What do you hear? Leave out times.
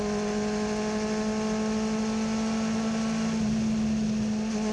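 Race car engine heard from inside the open cockpit, running at steady revs over constant wind and road noise.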